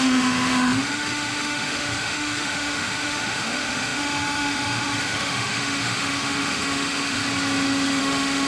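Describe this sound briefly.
Optimum 9200A high-speed vortex blender motor churning frozen mango and banana into nice cream while the tamper is pressed down into the jar.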